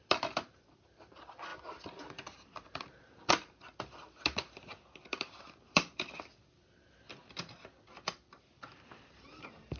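Plastic DVD case being handled and opened, and the disc lifted off its centre hub: irregular sharp plastic clicks and snaps with a soft handling rustle between them.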